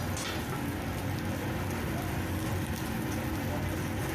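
Lobster tails, shrimp and salmon sizzling steadily on a hot teppanyaki flat-top griddle over a low steady hum, with a few sharp metal clicks from the chef's spatula and fork near the start.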